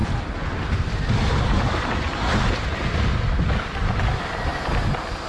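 Wind buffeting the microphone of a camera carried on an electric dirt bike ridden around a dirt track, a steady rushing with heavy low rumble.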